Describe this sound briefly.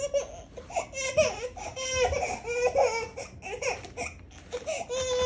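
A baby's high-pitched voice in a string of short cries and squeals, one after another with brief gaps.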